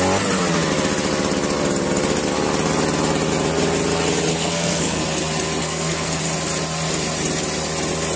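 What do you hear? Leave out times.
Petrol brush cutter's small two-stroke engine cold-started with the recoil pull cord.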